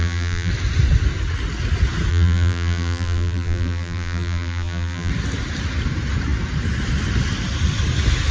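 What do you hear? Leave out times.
Wind rumbling unevenly on the microphone over the steady wash of small waves breaking on the beach.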